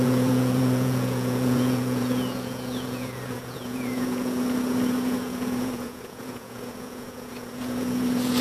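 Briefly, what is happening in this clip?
Honeybees buzzing around an open hive, a steady hum that swells and fades.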